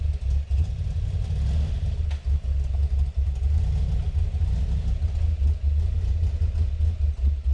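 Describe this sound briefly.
Off-road truck engine rumbling at low revs under load.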